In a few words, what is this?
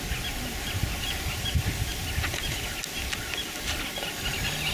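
shotgun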